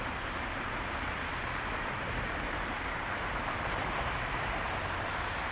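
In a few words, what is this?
traffic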